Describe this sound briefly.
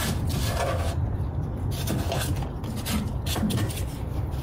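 Hard plastic engine-bay trim being handled and worked back into place by gloved hands: rubbing and rustling, with a few scattered light knocks and clicks.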